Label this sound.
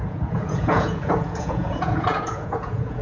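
griddle utensils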